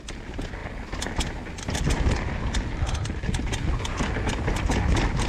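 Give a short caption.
Mountain bike descending a rough dirt trail: a steady rumble of tyres and wind on the microphone, with repeated sharp knocks and clatter as the bike hits bumps and drops.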